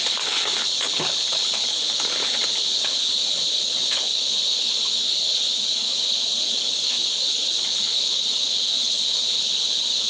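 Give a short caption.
Steady, high-pitched chorus of night insects such as crickets. A few light clinks of cookware sound over it as a pot and its lid are handled.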